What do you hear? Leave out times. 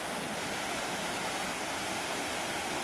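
Steady rush of water from Dry Falls, a waterfall on the Cullasaja River.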